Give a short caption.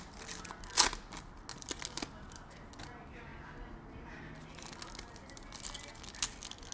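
Wrappers of Panini Illusions NFL trading-card packs being torn open and crinkled by hand, with cards being handled and sorted. The sound is faint and irregular: many short, sharp crackles and snaps.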